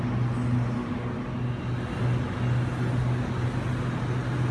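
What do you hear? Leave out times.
Sydney Trains double-deck electric train beside the platform, with a steady low electric hum.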